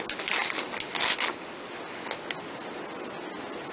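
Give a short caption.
A small plastic bag crinkling and rustling in irregular bursts as a lock of hair is handled and put back into it.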